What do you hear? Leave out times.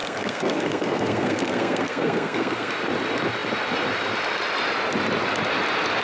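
Aeroflot Boeing 767 twin-jet landing on a wet runway.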